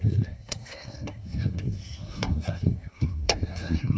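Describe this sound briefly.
Wind buffeting a phone microphone outdoors, with short clicks and rustles as the person walks through paddock grass.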